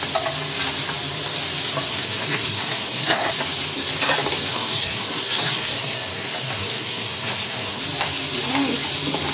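Large clams sliding into a hot pan of frying onions and stirred with a spatula: the shells click and clatter against the pan over a steady sizzle.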